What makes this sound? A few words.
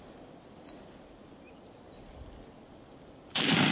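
shotgun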